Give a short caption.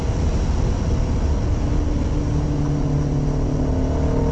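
Kawasaki Ninja sport bike engine running at road speed.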